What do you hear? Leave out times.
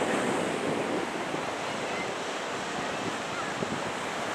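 Steady wash of ocean surf breaking on a sandy beach, with some wind.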